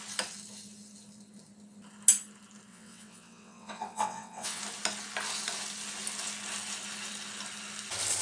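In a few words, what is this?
frying pan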